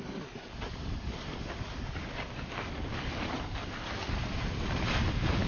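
A sled sliding fast down a packed snow track: wind buffets the microphone over the hiss and scrape of the sled on the snow, growing louder from about two-thirds of the way in.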